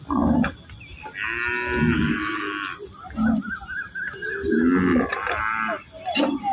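Kankrej cattle mooing: one long call about a second in, then a shorter one about four and a half seconds in.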